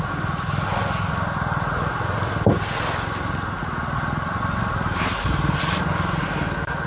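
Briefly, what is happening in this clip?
Domestic cat purring steadily.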